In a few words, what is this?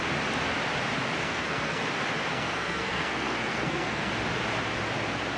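waterfall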